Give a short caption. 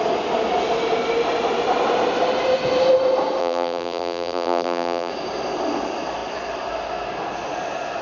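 Taipei Metro C371 train pulling out of the station.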